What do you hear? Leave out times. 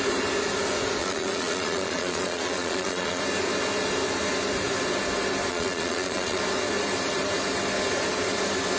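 Small household rice mill running steadily, milling rice as grain pours from its outlet chute. The machine noise is loud and even, with a thin steady whine over it.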